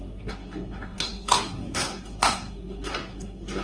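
Close-up chewing of raw okra: irregular crisp crunches and wet mouth clicks, a few a second, loudest about one and a half and two and a half seconds in.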